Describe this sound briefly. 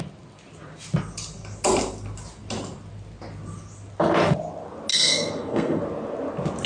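Hand tools clinking and knocking against a Bajaj three-wheeler engine casing as it is taken apart with a ring spanner.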